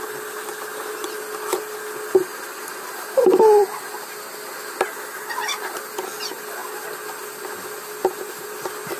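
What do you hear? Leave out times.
Small clicks and taps of hands and a plastic pry tool handling an opened smartphone's parts.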